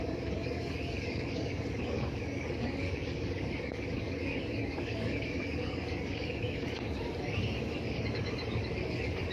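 A trawler's 750-horsepower diesel engine running steadily while it drives the winch hoisting the trawl net up the gantry, with a steady high whine over the engine's hum. A single sharp click about four seconds in.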